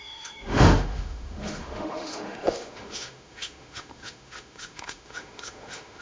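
Battery compartment of a Boya BY-M1 lavalier mic's controller being twisted open by hand: a louder rub about half a second in, then a run of faint, small ticks and scrapes as the threaded parts turn.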